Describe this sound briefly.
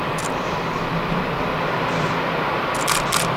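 Steam locomotive working a passenger train.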